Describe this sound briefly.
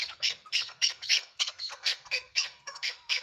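Chukar partridge calling.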